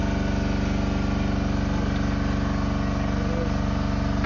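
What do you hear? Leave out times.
Engine running at a steady, even speed throughout, with a few light clicks over it.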